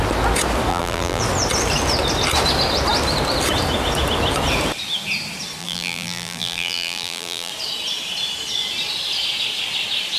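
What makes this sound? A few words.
knife carving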